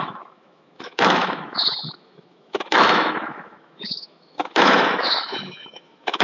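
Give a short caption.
Squash rally in a glass court.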